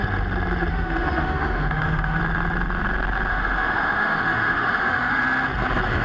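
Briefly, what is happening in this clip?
A Formula Junior racing car's engine, heard from the cockpit at race pace. Its pitch climbs under acceleration and falls away as the car slows for corners, over a constant rush of wind and road noise.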